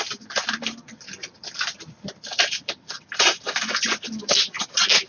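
Trading card pack being opened by hand: the wrapper crinkles and tears in a quick, irregular run of short rustles, with the cards inside sliding against each other.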